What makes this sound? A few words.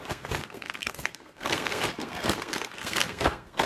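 plastic bag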